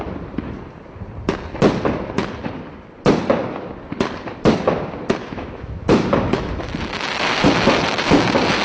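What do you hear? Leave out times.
Premier Salut "Polkovnik" 36-shot 1.25-inch consumer fireworks cake firing its shots one after another.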